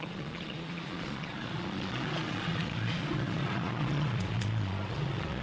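A motor vehicle's engine running nearby, its low hum growing louder to a peak about three and a half seconds in and then easing off as it passes, with faint clicks of chewing.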